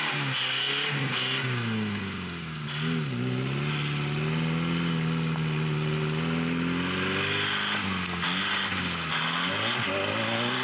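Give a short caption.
Small 4x4 off-roader's engine revving up and down again and again as it spins its wheels on snow.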